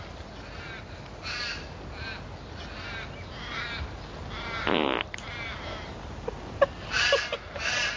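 A single short fart about four and a half seconds in, over crows cawing now and then in the background.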